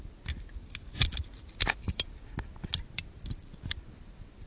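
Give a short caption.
A small sheet of Imron-painted aluminum can being uncrumpled and flattened out by hand close to the microphone: irregular sharp crinkling and crackling clicks.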